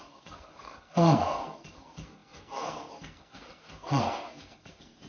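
A man breathing hard from exertion while jogging on the spot: four loud out-breaths about every second and a half, some voiced and falling in pitch like sighs. Faint quick taps of bare feet on a wooden floor run underneath.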